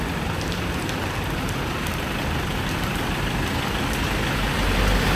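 Rainy street ambience: a steady hiss of rain and wet road with a motor vehicle's engine running close by. Its low rumble grows louder near the end.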